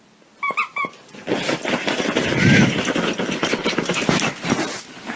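Small fluffy dog giving three short, high whining yips in quick succession, then scuffling and rustling in bedding with one more brief whine.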